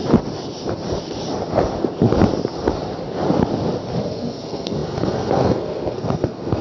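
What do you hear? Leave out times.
A whiteboard being wiped clean by hand, with irregular rubbing strokes and knocks against the board.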